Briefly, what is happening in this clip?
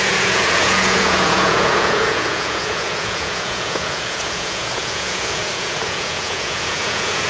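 Road traffic: two motor vehicles pass one after the other, each a rush of tyre and engine noise that swells and fades.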